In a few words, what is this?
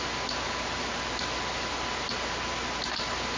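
computer mouse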